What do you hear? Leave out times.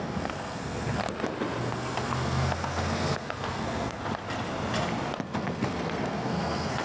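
Distant fireworks display: shells bursting with many sharp bangs at irregular intervals over a continuous crackle.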